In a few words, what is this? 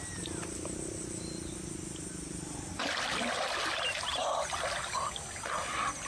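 water splashing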